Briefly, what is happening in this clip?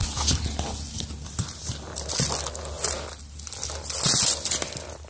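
Footsteps crunching and rustling over dry, burned ground and charred debris.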